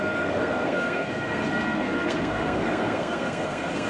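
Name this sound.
freight train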